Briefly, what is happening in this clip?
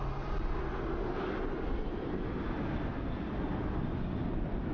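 Jet engines of a Boeing 737-800 airliner running as it taxis, a steady low rumble with wind on the microphone.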